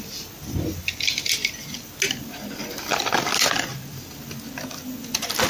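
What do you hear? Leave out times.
The wrapper of a Palmolive olive bar soap crinkling and tearing open.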